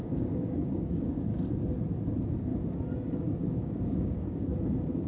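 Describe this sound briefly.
Steady low roar of a Boeing airliner's cabin during descent: jet engine and airflow noise heard from a window seat, with a faint steady hum running through it.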